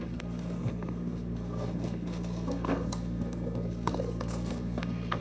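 Scattered light knocks and clicks from handling WPC wall-cladding pieces, over a steady low hum.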